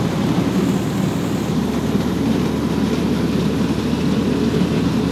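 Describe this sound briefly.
Purvanchal mini rice mill running steadily, driven by a Powertrac Euro 50 tractor's diesel engine: an even, continuous mechanical noise of engine, belts and milling machinery.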